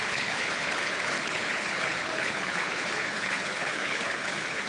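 A large stadium crowd applauding, a steady dense clapping that eases off slightly towards the end.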